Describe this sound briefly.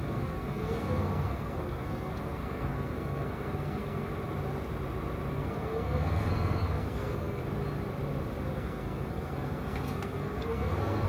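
Mercedes-Benz Tourismo coach's diesel engine heard on board, running steadily on the road.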